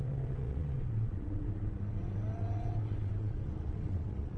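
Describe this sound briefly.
Steady engine and road rumble of a car being driven.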